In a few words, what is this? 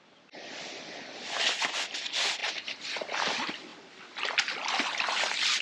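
water splashing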